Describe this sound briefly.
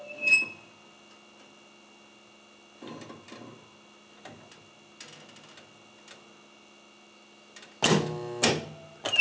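Rocker-arm resistance spot welder welding steel wire: about half a dozen short, loud bursts spread through, several with a brief high squeak, over a steady electrical hum.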